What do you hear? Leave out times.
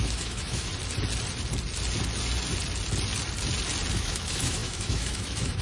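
Heavy rain falling hard on a car's roof and windscreen, heard from inside the car, with a steady low rumble underneath.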